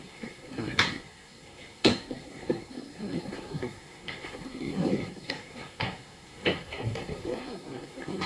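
Wooden toy train cars and pieces clacking against wooden track as a child handles them: irregular light clicks and knocks, the sharpest two about one and two seconds in.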